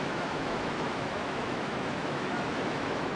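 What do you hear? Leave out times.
Steady rushing of a flowing river, an even wash of water noise that holds at one level.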